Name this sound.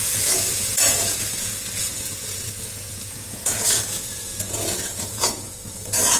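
stirring pan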